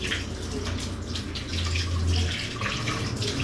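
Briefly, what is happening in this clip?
Kitchen tap running into a sink, the water splashing unevenly as hands are washed under it.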